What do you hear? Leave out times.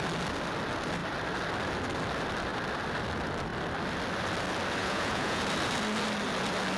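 Model aircraft motor and propeller running in flight, heard close up from an onboard camera over a heavy rush of air noise.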